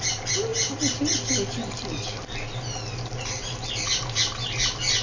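Wet pet birds on a perch giving rapid high calls, about five a second, in two runs: one at the start and one in the second half, with a few falling calls between them.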